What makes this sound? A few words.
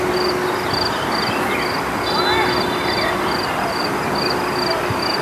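insect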